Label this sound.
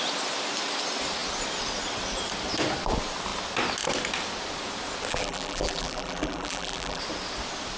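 door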